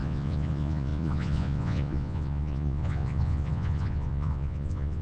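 Bare feet wading through shallow muddy water, with repeated small splashes and sloshing throughout, over a low steady rumble.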